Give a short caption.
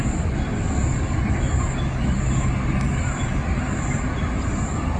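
Outdoor ambience: a steady low background rumble.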